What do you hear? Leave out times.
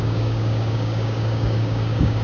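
Steady low mechanical hum at an even level, with a few faint ticks over it.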